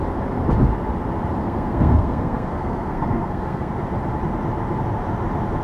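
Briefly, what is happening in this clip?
Steady road and tyre noise of a car driving on a highway.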